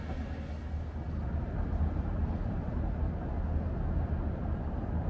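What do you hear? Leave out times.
Oigawa Railway Ikawa Line passenger train at the platform, moving past with a steady low rumble.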